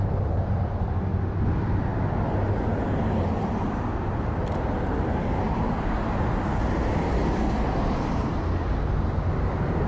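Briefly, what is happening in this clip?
Street traffic on a wet road: cars passing with the hiss of tyres on wet asphalt, swelling and fading as each goes by, over a low rumble of wind on the microphone.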